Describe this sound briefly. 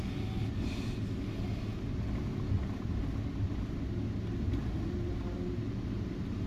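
Cabin noise inside a Boeing 777-200ER on the ground after landing: a steady rumble of the engines and the undercarriage rolling on the taxiway.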